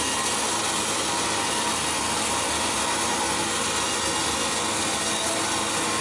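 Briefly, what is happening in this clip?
Sawmill band saw cutting lengthwise through a large log as the carriage feeds it past the blade, a steady high-pitched rasping hiss.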